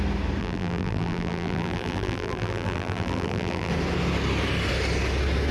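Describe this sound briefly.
Engine drone of passing vehicles.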